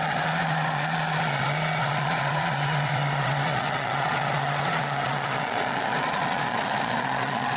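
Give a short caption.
T-90 tank's 1000-horsepower V12 diesel engine running under load as the tank drives over soft ground.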